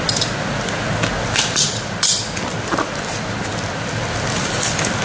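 Steady hiss of rain, with a few sharp clicks between about one and a half and two and a half seconds in, and fainter ones later, as small parts are handled.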